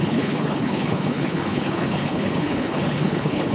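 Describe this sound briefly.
Cessna 172's four-cylinder piston engine and propeller running steadily, heard from inside the cockpit on final approach.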